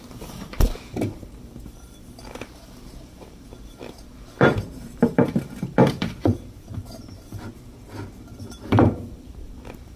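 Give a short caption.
Scattered knocks and taps.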